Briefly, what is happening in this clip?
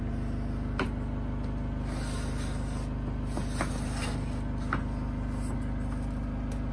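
Steady motor hum with several low stacked tones, holding an even level throughout.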